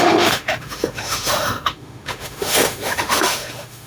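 Cardboard package being opened by hand: a series of short, irregular rustles and scrapes of cardboard and paper.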